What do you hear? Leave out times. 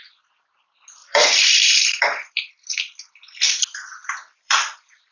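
Butter sizzling in a non-stick ceramic pan as a slice of soaked brioche French toast is turned and pressed with a spatula. The sizzle comes in short bursts.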